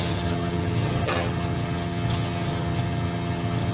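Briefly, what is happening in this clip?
Steady electrical mains hum with a stack of overtones, and a few faint clicks over it.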